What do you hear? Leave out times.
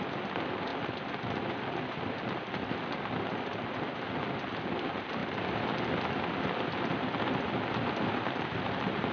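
Rain falling steadily, an even hiss that keeps up without a break.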